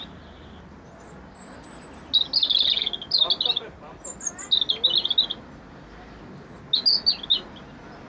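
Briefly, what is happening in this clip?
European robin singing: a series of short, high, warbling and trilling phrases, about six of them, separated by brief pauses.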